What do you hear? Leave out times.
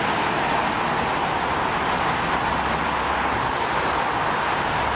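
Steady traffic noise from cars and trucks on a city boulevard and expressway.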